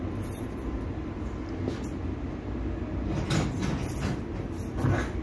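RUPES LD30 air-powered mini orbital sander running free off the air line with a steady hiss, with short louder bursts about three seconds in and again about four and a half seconds in.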